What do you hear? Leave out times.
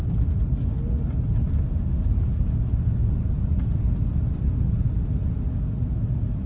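Airbus A380 takeoff heard from inside the cabin: the engines at takeoff power and the runway roll make a loud, steady low rumble.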